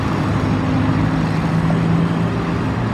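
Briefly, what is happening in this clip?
Road traffic noise from a street: cars and motorbikes running and passing.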